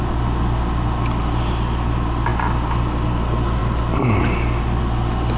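Steady low background hum, with a few faint clicks of plastic building pieces being handled and a short sound falling in pitch about four seconds in.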